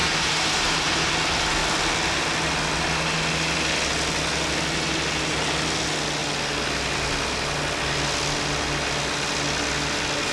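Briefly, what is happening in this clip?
Engine of a 70-ton lattice-boom crane running steadily as the boom swings the empty lifting cradle away.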